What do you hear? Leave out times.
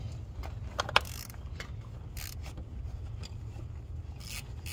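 Hand ratchet clicking as it loosens the two 10 mm bolts that hold an ignition coil.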